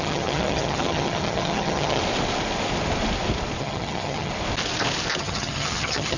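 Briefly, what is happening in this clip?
Thunderstorm.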